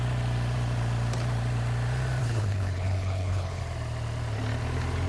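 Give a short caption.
Motorcycle engine running steadily at low riding speed, its low hum dropping and rising in pitch a few times as the throttle changes.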